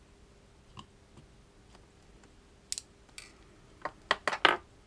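Small metal hand tools clicking against a Bulova Accutron 214 watch movement: a faint tick about a second in, two sharp clicks around three seconds, then a quick run of four or five louder clicks near the end.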